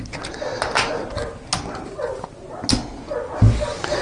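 Casino chips clicking as they are handled and set down on a craps table layout: a handful of separate sharp clicks spread out, with a soft thump near the end.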